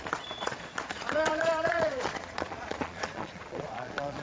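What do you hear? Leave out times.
Runners' footsteps crunching past on a gravel road.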